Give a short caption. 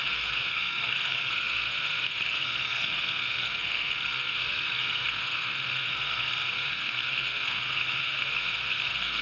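Sikorsky HH-60 Pave Hawk helicopter in flight: an even, unchanging rush of twin-turboshaft engine and rotor noise, with a faint steady whine.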